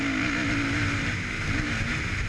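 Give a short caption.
Honda CRF450 single-cylinder four-stroke motocross engine revving up and dropping back in surges as the bike accelerates and slows around a dirt track.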